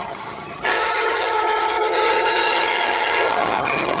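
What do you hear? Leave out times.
Locomotive air horns blowing a series of chord blasts, some long and some short, over the rumble of a passing freight train. The horn chord changes pitch abruptly from one stretch to the next, as clips of different trains are cut together.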